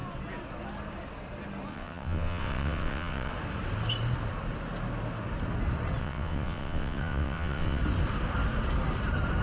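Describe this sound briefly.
Farm tractor engines running as they tow wrecked banger cars, with indistinct voices behind. The sound changes abruptly a few times where the footage is cut.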